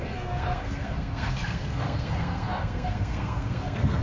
neoscenes: cafe for lunch with Morgan
Sydney NSW, Australia, 21 November 2009